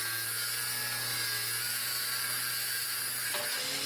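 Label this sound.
angle grinder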